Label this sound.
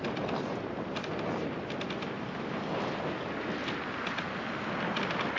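wind noise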